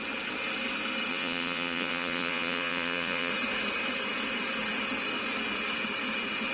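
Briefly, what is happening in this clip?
Electric stand mixer motor running steadily with a constant whine, its flat beater churning a thick, half-frozen mango ice-cream mixture in a stainless steel bowl.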